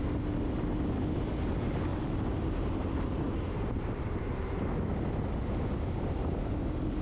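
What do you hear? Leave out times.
Motorcycle cruising at about 50 km/h: steady wind rumble on the microphone over the engine's hum, whose pitch drifts a little as the throttle changes.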